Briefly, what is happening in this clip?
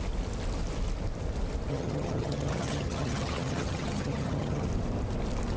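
Strong wind buffeting the microphone: a loud, gusting low rumble, with a faint steady hum underneath.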